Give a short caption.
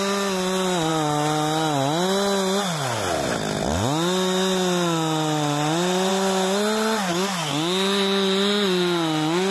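Stihl MS 361 two-stroke chainsaw cutting through a thick tree trunk near full throttle, the engine note wavering as the chain loads in the wood.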